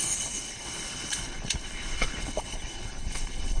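Wind buffeting the microphone, a low rumble that grows louder over the last two seconds, with a few faint sharp clicks.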